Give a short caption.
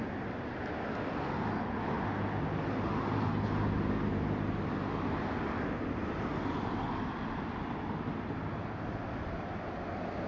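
A Scania fire engine's (aerial rescue pump's) diesel engine running as the truck pulls slowly out of the station.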